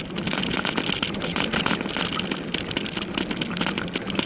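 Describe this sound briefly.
Close, onboard sound of a mountain bike being ridden fast over rough dirt singletrack: a steady rush of wind noise on the microphone with constant rattling and knocking from the bike over roots and bumps.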